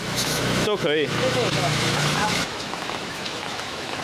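Steady hiss of rain falling, with a few spoken words between about one and two and a half seconds in.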